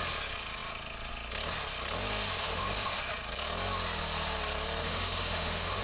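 Small gas engine of a one-man earth auger running and revving up and down repeatedly as its spiral bit bores a fence post hole.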